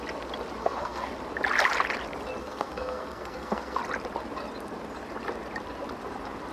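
Gentle lapping, trickling river water, with a few faint clicks and a brief louder swish about one and a half seconds in.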